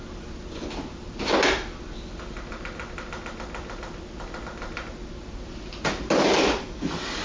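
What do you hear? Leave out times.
Rummaging in a kitchen drawer: objects clunk and clatter against each other.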